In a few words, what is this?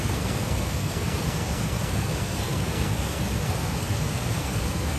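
rushing noise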